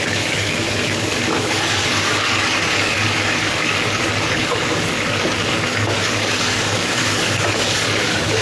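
Raw chicken pieces sizzling in hot oil in a karahi as they are stirred with a wooden spatula: a steady frying hiss that grows brighter about two seconds in.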